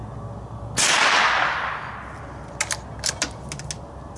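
A bolt-action .22 Long Rifle rifle, a Remington Model 5, firing one shot about a second in, the report trailing off in an echo. A couple of seconds later comes a quick run of sharp metallic clicks as the bolt is worked to eject the case and chamber the next round.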